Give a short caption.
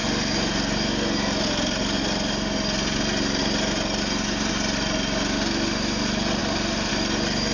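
Mini-tractor's small engine running steadily as the tractor drives along.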